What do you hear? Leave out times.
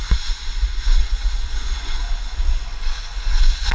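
Wind buffeting a helmet-mounted camera's microphone during a downhill run on snow, a steady low rumble. Under it is the uneven hiss of sliding and scraping over the snow surface.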